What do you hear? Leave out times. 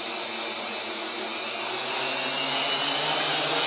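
Four HobbiesRuz 2217-9 950kV brushless motors of an AeroQuad quadcopter spinning 10x4.7 propellers: the whine starts suddenly, rises in pitch and loudness as the throttle is raised, holds steady.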